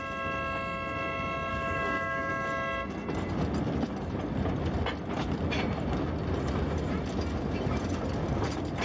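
A narrow-gauge train's horn held as one steady chord, cutting off about two and a half seconds in. After it, the train running on the rails, with a few sharp clacks.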